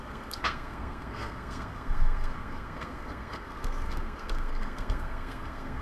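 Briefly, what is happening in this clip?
A person chewing mouthfuls of jajangmyeon noodles, with light clicks of chopsticks against the bowl and a couple of louder knocks.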